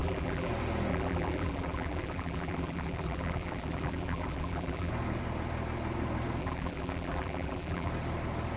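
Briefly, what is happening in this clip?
Underfloor MTU six-cylinder diesel engine of a Class 170 Turbostar diesel multiple unit idling steadily, heard close up beside its turbocharger.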